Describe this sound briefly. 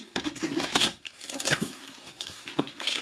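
Cardboard box flaps being pulled open against cut packing tape: a run of irregular crackles, scrapes and light knocks of cardboard.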